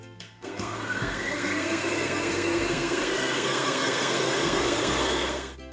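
Kenwood stand mixer beating butter and vegetable shortening at speed 3 to 4: the motor starts about half a second in with a rising whine as it comes up to speed, runs steadily, then cuts off near the end.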